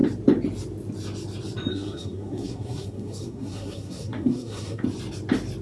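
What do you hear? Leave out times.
Marker pen writing on a whiteboard: a run of short, irregular strokes as a word is written, fairly quiet.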